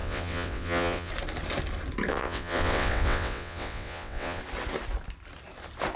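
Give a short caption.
Plastic courier mailer bag crinkling and crackling as it is cut open with scissors and its wrapped contents are pulled out.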